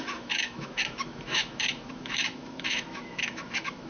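Hobby knife blade scraping a clear plastic model canopy in a run of short strokes, about three a second, shaving down a moulded ridge.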